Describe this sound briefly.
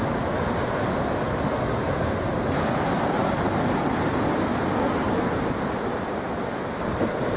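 Large ocean swell breaking on the shore: a steady, loud rush of surf.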